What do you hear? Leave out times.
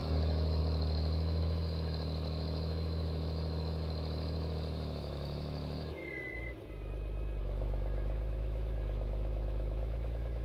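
HSM 904 skidder's 6.7-litre, 150 hp engine running steadily under load as the machine travels, heard close up on the machine.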